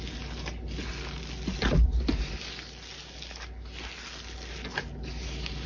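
Gloved hand kneading and squeezing a thick, crumbly paste of Lime Ajax powder cleanser in a stainless steel bowl: a soft crackling, squishing sound, with a louder soft thump about two seconds in as the hand presses the paste down.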